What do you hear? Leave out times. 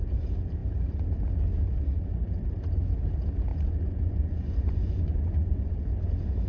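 Car driving on a snow-covered road, heard from inside the cabin: a steady low rumble of engine and tyres, with a few faint clicks.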